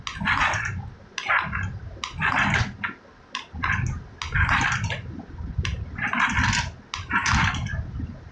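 Remote-control toy car driven in short stop-start bursts across a glass counter: its small electric motor and gears whir in noisy bursts, about one a second.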